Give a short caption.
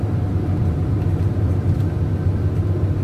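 Scania CityWide LF CNG city bus driving at a steady speed, heard from inside the cabin: a constant low engine drone with road noise underneath.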